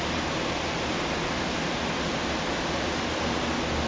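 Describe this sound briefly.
Flood-drying equipment running: several air movers and a commercial dehumidifier blowing, a steady rush of air over a low motor hum.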